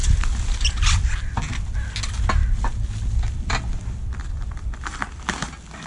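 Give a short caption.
Bubble wrap around steel exhaust pipes crinkling and crackling in irregular bursts as the wrapped pipes are handled and laid on a plastic table.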